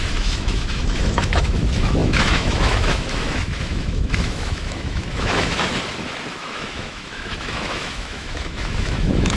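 Skis scraping and hissing over chopped-up, mogully snow in a downhill run, in repeated bursts, with a quieter stretch about two-thirds of the way through. Heavy wind rumble on the microphone from the skier's speed lies under it throughout.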